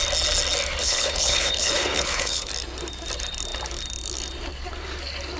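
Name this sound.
fishing reel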